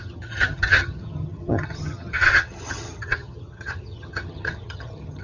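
Hand trowel scraping and clinking against wet mortar and a metal hammock hook on a cinderblock wall: a run of short scrapes and taps, with one longer scrape near the middle.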